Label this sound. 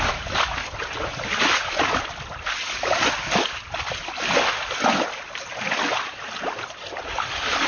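footsteps in water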